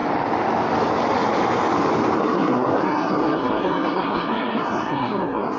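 A car passing on a cobblestone street, its tyre noise swelling to a peak about one and a half seconds in and then fading away.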